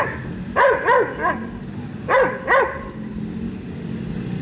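A dog barking, about six barks in short runs of two or three, stopping about three seconds in, over a steady low hum of street traffic.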